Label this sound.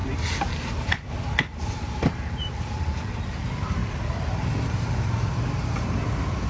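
knife batoning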